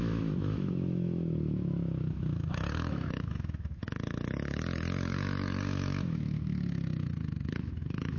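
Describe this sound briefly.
ATV engine revving up and easing off over and over as the quad accelerates between barrels and slows to turn around them on a dirt arena.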